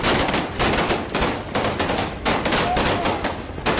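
Bursts of rapid automatic gunfire, many shots a second, in short volleys that follow one another with brief gaps.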